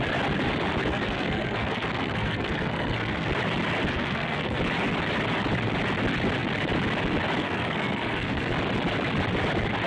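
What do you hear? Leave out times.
Grand-finale fireworks barrage: a continuous rumbling din of overlapping shell bursts, so dense and loud that the single bangs run together and the microphone is overloaded.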